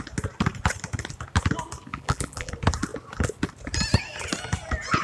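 Several basketballs being dribbled on asphalt: many irregular, overlapping bounces, several a second. A child's high voice cries out about four seconds in.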